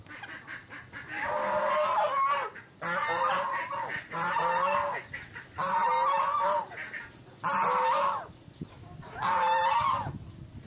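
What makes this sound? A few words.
goose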